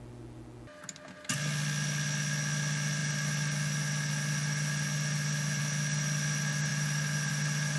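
Small metal lathe running while turning down a part, the sound played back sped up with the picture so its motor hum comes out as a steady, high-pitched whine. It starts abruptly about a second in and switches back to a lower running hum near the end.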